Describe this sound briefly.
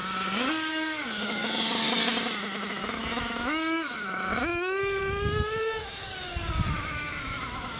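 Losi nitro RC buggy's small glow-fuel two-stroke engine idling with a steady buzz, blipped on the throttle several times.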